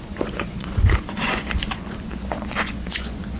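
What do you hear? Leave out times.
Close-miked chewing of food: scattered small wet clicks and soft crunches from the mouth.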